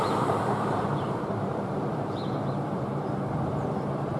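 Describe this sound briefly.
An ACA P-10 outdoor warning siren at the tail of its wind-down.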